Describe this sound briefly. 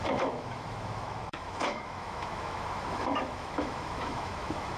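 Irregular metal clinks and knocks as steel sawmill frame parts and bolts are handled and fitted together, about ten sharp strikes over a steady background hum.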